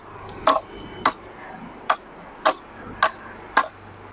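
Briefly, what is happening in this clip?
A hand axe hewing a wooden bow stave.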